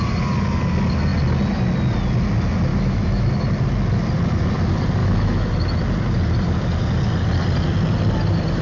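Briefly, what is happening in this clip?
Tracked armoured infantry fighting vehicles driving past, a loud steady low rumble of diesel engines and running tracks.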